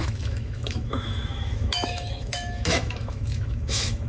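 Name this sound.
serving spoon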